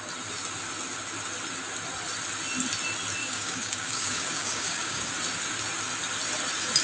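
Bread slices sizzling in hot oil in a frying pan on a high flame: a faint, steady hiss that grows a little as more slices go in. A sharp click comes near the end.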